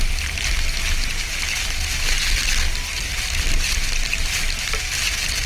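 Waterfall close up: loud, steady rushing and splashing of falling water and spray, with a deep rumble underneath.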